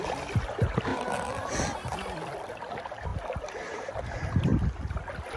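Hooked coho salmon splashing and thrashing at the river's surface, with uneven low thumps of wind buffeting the microphone.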